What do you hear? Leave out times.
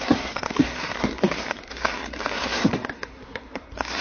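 Aerial fireworks display going off in a dense barrage.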